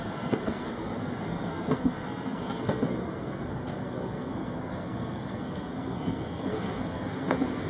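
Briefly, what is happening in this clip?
Railway passenger coaches rolling slowly past, wheels clicking over the rail joints.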